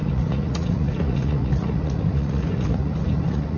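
A deck of tarot cards being shuffled by hand, a scatter of faint soft clicks and flicks as the cards slide against each other, one a little sharper about a second in. A steady low hum lies underneath.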